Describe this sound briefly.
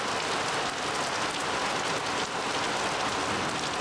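Heavy rain falling steadily on a lawn and tree leaves: an even hiss of countless drops that neither builds nor fades.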